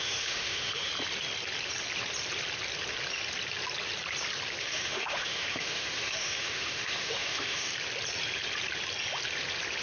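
Water trickling and dripping with small splashes as a canoe paddle is stroked through calm water, one splash about four and a half seconds in louder than the rest. Faint high chirps sound in the background.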